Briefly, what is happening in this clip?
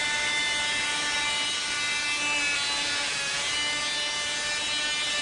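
Makita TM3010C oscillating multi-tool running, its blade cutting into the wooden subfloor along the wall: a steady high buzzing whine that wavers slightly as the blade works.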